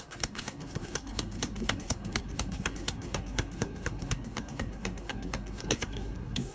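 Tarot deck being shuffled by hand: a quick, even run of cards slapping together, about five a second, stopping shortly before the end.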